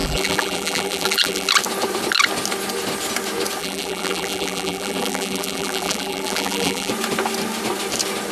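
Hands working soft bread rolls on a wooden chopping board: light pattering and scratching. Three sharp clicks come about one and a half to two and a half seconds in, over a faint steady hum.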